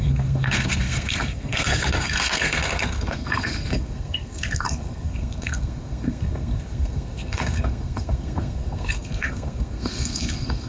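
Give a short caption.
Close-up chewing and crunching of a thin chocolate egg shell.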